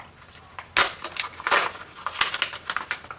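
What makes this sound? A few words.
plastic bag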